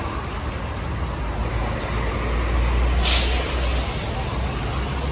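City street traffic with a heavy vehicle's engine rumbling close by, louder for a second or so in the middle, and a short hiss of air brakes about three seconds in.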